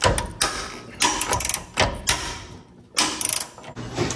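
Hand ratchet clicking in short bursts of rapid clicks as it turns a bolt through a long extension and swivel socket, with quiet pauses between strokes.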